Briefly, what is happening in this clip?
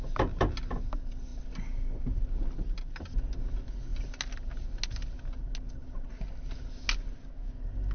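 Truck driving slowly over a rough dirt trail: a steady low engine and road drone, with frequent knocks and rattles as it goes over bumps.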